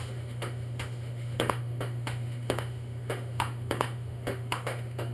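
Table tennis rally: the ball clicks off the paddles and table in quick, uneven succession, over a steady low hum.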